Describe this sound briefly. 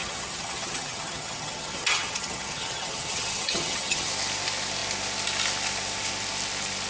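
Layered banana puri dough frying in oil over low heat: a steady, quiet sizzle.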